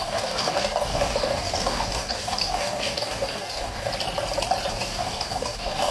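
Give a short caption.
Homemade tabletop waterfall fountain running.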